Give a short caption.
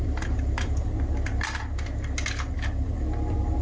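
Diecast metal scale model cars being handled.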